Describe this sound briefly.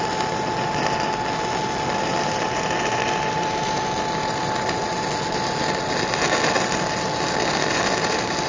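Stick-welding arc of an E6010 electrode running a downhill root pass at about 85 amps: a steady crackling hiss that goes on without a break.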